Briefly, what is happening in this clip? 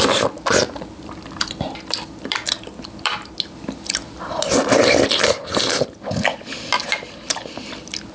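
Close-miked eating sounds: chewing and slurping of chocolate agar jelly cubes in cold milk.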